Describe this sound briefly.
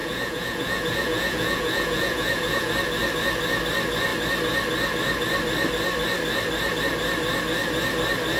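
Electric tilt-head stand mixer running steadily, beating carrot cake batter with grated carrot, its motor giving a whine that wavers regularly in pitch as the beater goes round.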